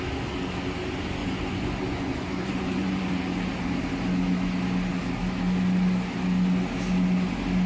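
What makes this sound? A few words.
machine hum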